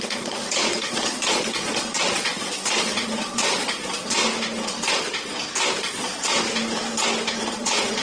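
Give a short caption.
Stainless steel strip pulling and punching machine running for cable-tie production.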